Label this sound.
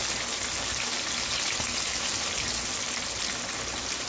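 frying fish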